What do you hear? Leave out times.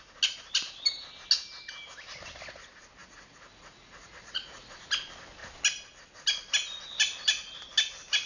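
Japanese green woodpecker nestlings begging in the nest hole while an adult feeds them.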